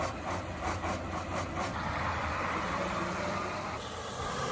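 KamAZ-4310 military truck's V8 diesel running as the truck drives through a muddy puddle, with water splashing and some knocks in the first two seconds.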